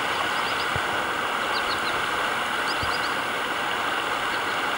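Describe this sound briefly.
Steady rushing of floodwater flowing in a shallow sheet across a gravel road, with short high chirps now and then.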